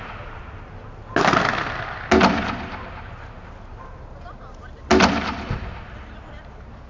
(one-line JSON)
{"title": "water tank, near Parque Cultural de Valparaíso, Chile - Memoria Transiente, performance", "date": "2015-12-02 19:15:00", "description": "abandoned water tank, Panteon, near Parque Cultural de Valparaíso. Memoria Transiente, performance by Colectivo Juan Jaula\n(Sony PCM D50)", "latitude": "-33.05", "longitude": "-71.63", "altitude": "51", "timezone": "America/Santiago"}